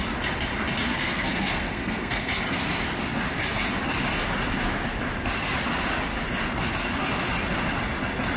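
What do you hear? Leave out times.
Freight train of container wagons rolling through a station: a steady running noise of wheels on rails that lasts throughout.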